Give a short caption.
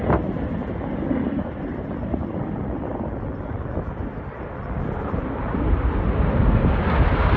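Fighter jet flying low past with its jet engine running loud.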